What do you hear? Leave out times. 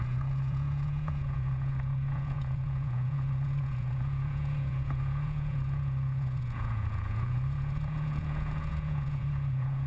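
Polaris Ranger side-by-side UTV engine running steadily under way. Its pitch dips briefly and climbs back several times as the throttle is eased and reapplied.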